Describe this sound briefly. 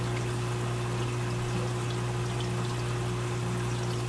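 Aquarium water trickling and pouring steadily, with faint scattered ticks, over a steady low hum.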